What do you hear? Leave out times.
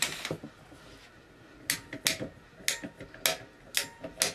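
Ratcheting PVC pipe cutter clicking again and again as its handle is squeezed and released. Each squeeze advances the blade one tooth at a time through PVC pipe until the pipe is cut through. The clicks come irregularly.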